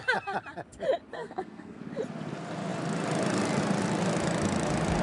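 Go-kart motors running as a pack of karts pulls away from the start, the sound building over about a second and then holding steady.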